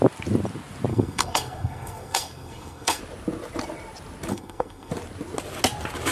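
Large curved knife chopping turkey meat on a wooden log block: several sharp chops at uneven intervals, the loudest between about one and two and a half seconds in and again near the end.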